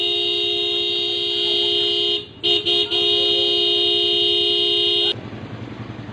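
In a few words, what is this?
car horn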